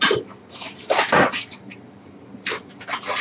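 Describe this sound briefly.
Someone rummaging for a one-touch card holder.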